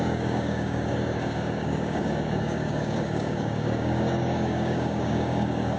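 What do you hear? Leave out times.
Engine of an off-road side-by-side utility vehicle running while driving along a dirt trail, heard from on board, its note shifting a few times with the throttle.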